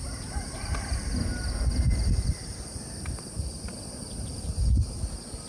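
Steady chorus of insects with a high, even shimmer, and two low muffled thumps about one and a half and four and a half seconds in.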